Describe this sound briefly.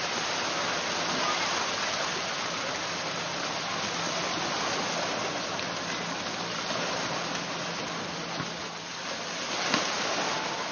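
Steady, even hiss of water noise, such as rain or small waves washing on the shore.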